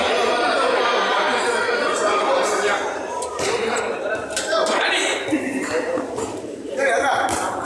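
Several men's voices shouting and talking over one another, the players of a small-sided football game, busiest in the first half and sparser later, with a few short sharp knocks.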